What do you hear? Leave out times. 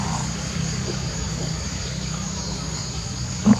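Steady high-pitched insect chorus over a constant low hum.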